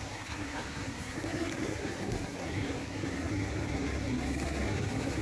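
Wind buffeting the microphone: a low, noisy rumble that grows stronger about one and a half seconds in.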